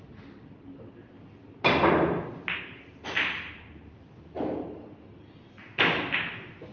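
A pool shot on a Brunswick table: about six sharp knocks of pool balls over some four seconds, the first the loudest, as the struck balls collide and drop into the pockets.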